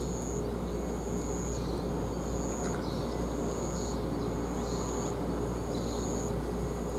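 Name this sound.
insect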